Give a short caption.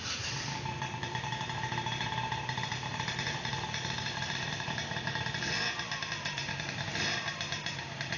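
Two-stroke 75cc Mallika automatic scooter engine breathing through a racing exhaust with a Ninja-style silencer.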